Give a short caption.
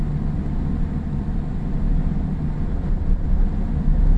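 Cabin noise of a Boeing 787-8 taxiing after landing: a steady low rumble with a faint constant hum.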